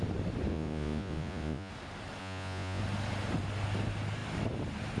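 Pickup truck ploughing through deep floodwater: rushing, splashing water from its bow wave over a steady low engine hum, with wind buffeting the microphone.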